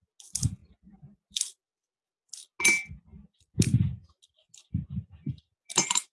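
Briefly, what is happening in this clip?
Irregular short clicks and knocks with gaps between: a few sharp, bright ones and several dull, low thumps.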